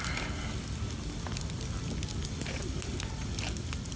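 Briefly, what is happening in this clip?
Wood campfire burning in a metal fire pit, crackling with scattered sharp pops over a low steady background.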